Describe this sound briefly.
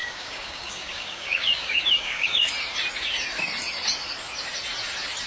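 Birds chirping and calling over a faint outdoor hiss.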